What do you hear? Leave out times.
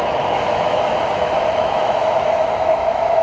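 E7/W7-series Shinkansen train pulling out of the station.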